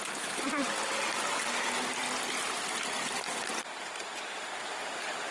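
Steady rushing of river water, an even hiss, with a few light clicks and knocks over it. About four seconds in it drops slightly in level and goes on steadier.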